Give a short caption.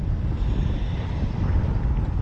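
Wind buffeting the microphone.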